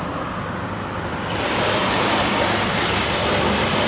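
Road traffic: a low engine hum under a steady rush of road and wind noise, which grows louder about one and a half seconds in.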